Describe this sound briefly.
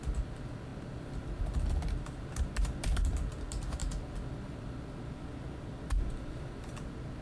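Computer keyboard typing, in irregular runs of keystrokes with short pauses between.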